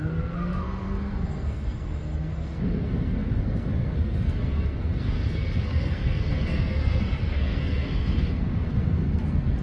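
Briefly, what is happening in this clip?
Steady city traffic noise.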